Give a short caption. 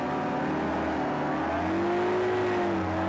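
Small hovercraft engine running loud, recorded on board, its revs rising and falling with the throttle.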